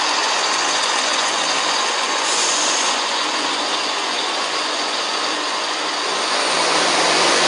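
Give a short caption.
Diesel multiple-unit trains running, with a steady engine hum.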